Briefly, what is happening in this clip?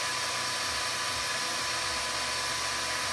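A dust extractor hums steadily while a drill bores pocket holes through a pocket-hole jig into plywood.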